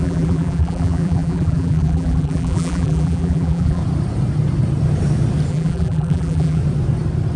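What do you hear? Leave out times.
Steady low background rumble with no clear pitch, with a few faint short high chirps that fall in pitch and some faint clicks.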